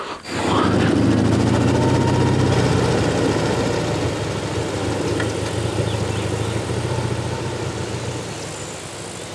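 Motorcycle with sidecar running and pulling away. Its engine comes in about half a second in and then fades slowly as it goes off into the distance.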